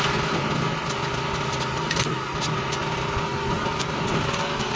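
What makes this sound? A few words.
arc welder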